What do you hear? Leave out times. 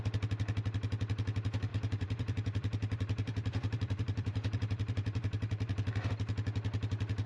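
Engine running steadily.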